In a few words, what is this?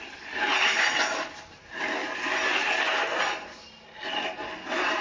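dog bowl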